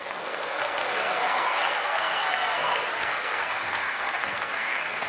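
Audience applauding, swelling over the first second or so, then cutting off abruptly near the end.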